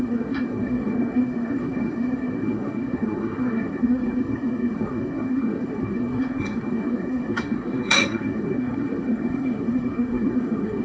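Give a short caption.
Hacksaw cutting through a steel horseshoe held in a vise, in fast, even rasping strokes.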